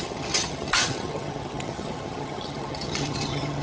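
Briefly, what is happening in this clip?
Ceremonial honor guard's drill during a changing of the guard.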